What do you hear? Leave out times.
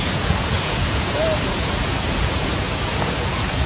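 Forest ambience: a steady even hiss with a low rumble, and a few faint short calls that rise and fall in pitch here and there.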